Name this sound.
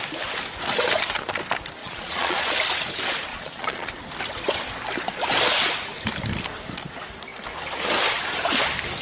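sea waves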